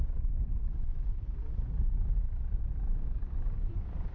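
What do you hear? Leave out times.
AgustaWestland AW139 twin-turbine helicopter hovering low, its main rotor giving a steady, loud, low rumbling chop.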